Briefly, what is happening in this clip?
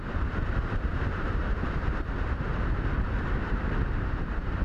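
Steady rush of airflow and wind buffeting on the onboard camera of a Skysurfer RC glider while it glides with its electric motor off.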